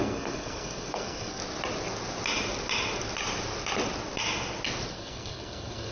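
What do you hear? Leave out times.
Onion-tomato masala with green chillies frying in oil in a pan, bubbling with irregular sharp pops over a steady sizzle.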